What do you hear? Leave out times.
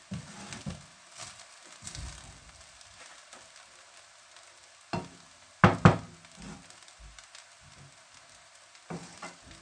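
Spatula stirring and turning fried rice in a non-stick frying pan over the heat.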